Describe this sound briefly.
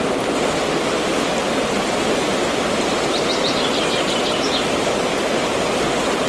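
Small songbirds singing short, fast trilled phrases, several times, over a steady rushing background noise.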